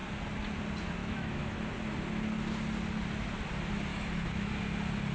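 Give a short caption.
Steady road traffic from a busy city street below: a continuous rumble of passing cars with a low engine hum.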